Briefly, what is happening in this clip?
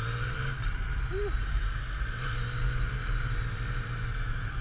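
Yamaha three-cylinder motorcycle engine running while the bike is ridden, its pitch rising and falling a few times with the throttle.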